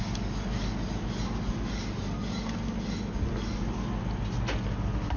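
Steady low hum with faint rubbing and handling noise, and a couple of light clicks near the end.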